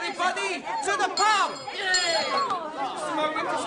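Several voices talking and exclaiming over one another in excited chatter, a group crowding round to congratulate someone.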